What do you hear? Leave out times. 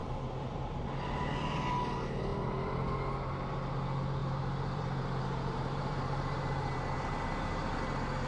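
Busy street traffic with a red double-decker bus running close by.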